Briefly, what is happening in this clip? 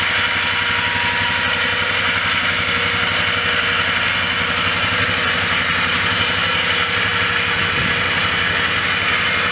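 A 2011 Honda Rancher ATV's single-cylinder engine idles.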